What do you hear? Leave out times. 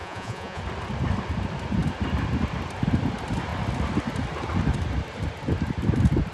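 Wind rumbling on the microphone of a moving camera, rising and falling in gusts, with faint voices in the background.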